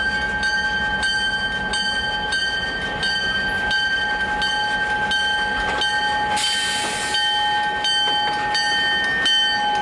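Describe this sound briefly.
Level-crossing warning bell ringing in steady, quick strikes as a CN GP38-2 diesel locomotive approaches.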